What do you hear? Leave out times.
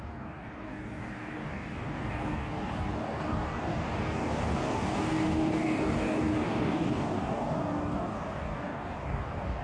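Cars passing on the street one after another, each a swell of engine and tyre noise that rises and fades.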